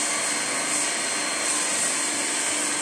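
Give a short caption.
Double-shaft paddle mixer running at speed, its paddles churning dry powder in a stainless steel trough: a steady machine noise with a strong hiss.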